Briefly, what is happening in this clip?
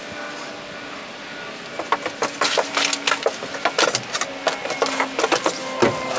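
Irregular clicks, taps and light clinks of small hard objects, such as the artist's brushes and paint containers, being handled and set down, a few with a brief ring.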